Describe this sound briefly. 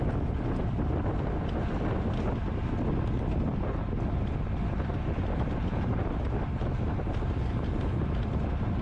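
Wind rushing over the microphone of a racing cyclist's camera while riding at speed: a loud, steady, rumbling rush of air.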